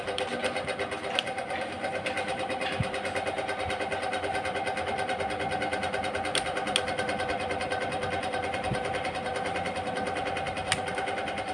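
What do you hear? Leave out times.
Electric stand fan running.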